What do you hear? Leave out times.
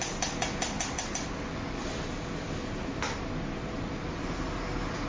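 A metal mesh strainer knocked against steel in two quick runs of about six or seven taps, knocking broth through the mesh, over a steady rush of kitchen noise.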